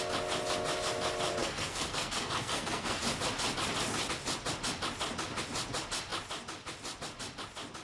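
Steam locomotive sounding its multi-note whistle for about two seconds while the exhaust chuffs in a fast, even beat. The beat runs on alone after the whistle stops and grows fainter in the second half.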